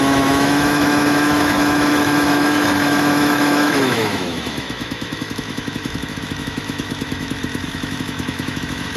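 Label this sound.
leaf blower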